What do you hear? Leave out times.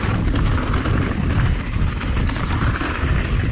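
Mountain bike ridden along a dirt trail: wind buffeting the microphone, with the tyres rolling over rough ground and the bike rattling in many short knocks.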